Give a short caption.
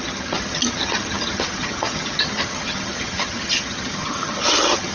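Close-up eating sounds: rice noodles being slurped from a bowl and chewed, with scattered small clicks.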